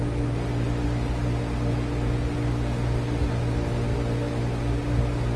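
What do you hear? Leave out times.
Steady machine hum with several fixed tones over an even hiss, unchanging throughout.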